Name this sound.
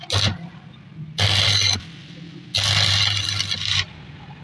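hammer, arc welder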